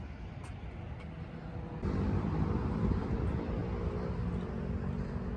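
Outdoor city traffic noise. About two seconds in it changes suddenly to a louder, steady low rumble with a held hum, like a vehicle engine running close by.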